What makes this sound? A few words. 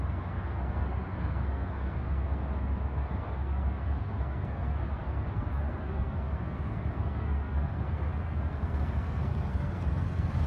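motorcycle engine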